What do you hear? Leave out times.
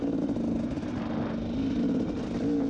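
Husqvarna TX300 two-stroke dirt bike engine heard close up from the rider's helmet, revving up and down over and over as the throttle is worked through tight trail riding. Occasional knocks and thuds cut through it.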